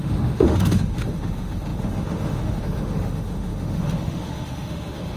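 Small Mercury outboard motor running steadily while steering the boat, with a brief sharp knock a little under a second in.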